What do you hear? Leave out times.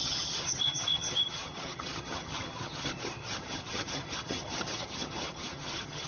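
Fine steel wool pad rubbed back and forth in quick, repeated strokes along stainless-steel car window trim, scuffing the metal clean so paint will stick.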